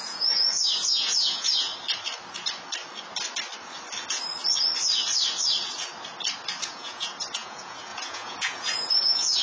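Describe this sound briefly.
A songbird singing.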